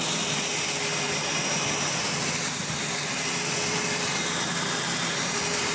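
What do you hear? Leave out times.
E-flite Blade 450 electric RC helicopter hovering, its motor and rotor making a steady high whine whose pitch wavers up and down as it holds position.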